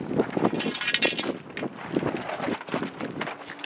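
Plastic tarp rustling and crinkling as it is handled and pulled up on its ropes and pole, loudest near the start, with a run of irregular scuffs and knocks.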